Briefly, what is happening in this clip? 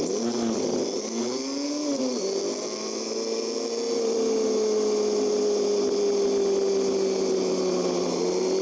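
A 1973 BMW R75/5's 750 cc air-cooled flat-twin engine running while riding with a sidecar attached.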